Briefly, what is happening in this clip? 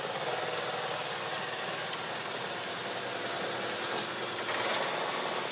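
Wind rushing over a phone's microphone, with the engine of a vehicle being ridden underneath.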